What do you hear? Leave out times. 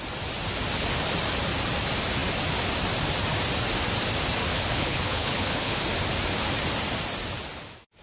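Waterfalls pouring into a river pool: a steady rush of falling water.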